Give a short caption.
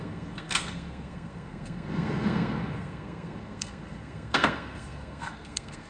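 Small metal parts and measuring tools being handled at a workbench: a few sharp metallic clicks and knocks.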